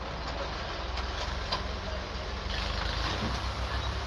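Doosan DX-series crawler excavator's diesel engine running steadily, growing slightly louder as the machine moves closer.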